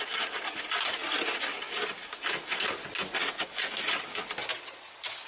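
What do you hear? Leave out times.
Split bamboo slats knocking, clattering and rustling as they are handled and laid in a treehouse floor and wall, in quick irregular clusters.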